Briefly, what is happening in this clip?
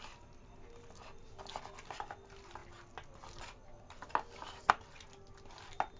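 Hands working chicken leg pieces into a flour coating in a stainless steel bowl: irregular rubbing and squishing, with sharp clinks against the bowl now and then.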